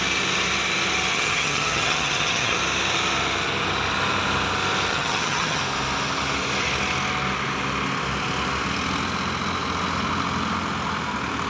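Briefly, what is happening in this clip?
Diesel farm tractor engines running steadily, with a regular low engine beat.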